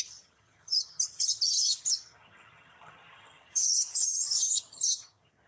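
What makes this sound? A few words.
monkey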